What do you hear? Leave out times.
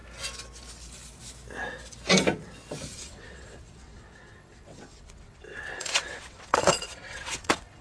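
Scattered metal clinks and knocks from a wrench and steel hardware as a car's sway bar link is unbolted and its nuts handled, in short irregular bunches.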